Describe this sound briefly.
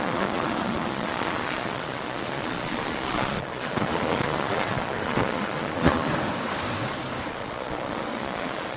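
Choppy sea waves washing and splashing around stairs that run into the water, with wind on the microphone.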